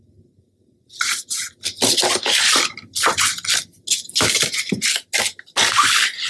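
Paper and cardstock being handled and shifted, rustling and scraping in short irregular bursts that start about a second in.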